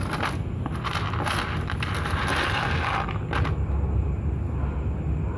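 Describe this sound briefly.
A cat crunching dry kibble.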